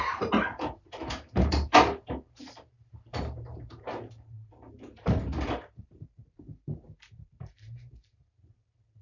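A person's footsteps moving away, mixed with knocks and bumps like a door or cupboard, loudest about two and a half and again about five and a half seconds in, then fading to a few faint taps.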